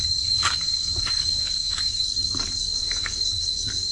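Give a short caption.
A steady, high-pitched insect drone from the forest, with a fast pulsing buzz above it. Over it, footsteps and the crunch and rustle of dry leaves on the trail.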